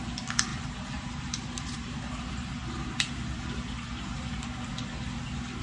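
A small piece of paper being folded by hand into a funnel: faint crinkling with a few sharp ticks, the loudest about half a second in and again about three seconds in, over a low steady hum.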